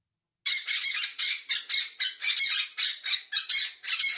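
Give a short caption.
Parrot calling.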